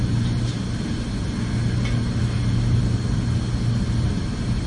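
A steady low hum with a faint even hiss over it; no distinct knocks, barks or voices stand out.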